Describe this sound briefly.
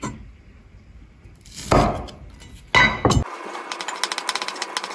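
Chef's knife slicing a spring onion on a wooden cutting board.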